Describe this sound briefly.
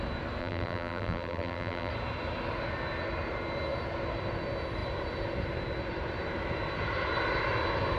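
Boeing 767-300 jet engines running at low taxi power as the airliner moves along the ground.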